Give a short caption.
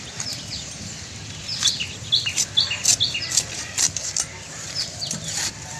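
Large silver carp being cut into pieces on a bonti, a fixed upright curved blade: many sharp crunches and wet clicks as flesh, scales and bone are pushed through the blade. Small birds chirp in several short runs in between.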